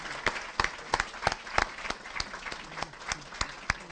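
An audience applauding in a room. The clapping gradually thins out and gets quieter.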